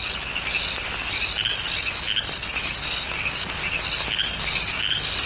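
Rainforest ambience: a steady high insect drone, with short, louder calls breaking through about five times.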